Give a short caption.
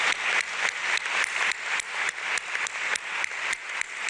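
Applause.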